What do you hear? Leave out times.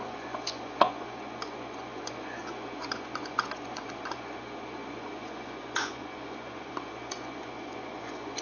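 Small metal clicks, taps and scrapes of a tool working the retaining clip off the back of a lock cylinder, irregular and scattered.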